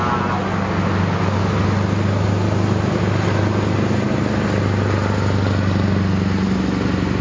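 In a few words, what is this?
truck engine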